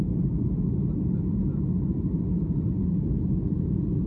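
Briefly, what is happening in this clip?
Steady low rumble of a Ryanair jet airliner climbing after take-off, its engine and airflow noise heard from inside the passenger cabin.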